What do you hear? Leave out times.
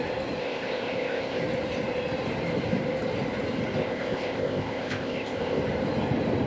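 A freight train of empty double-deck car-carrier wagons rolls past at speed, a continuous rumble with the clickety-clack of wheels over the rail joints.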